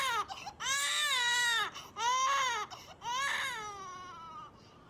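Infant crying: four wails, each rising and falling in pitch, the last one longer and fading out.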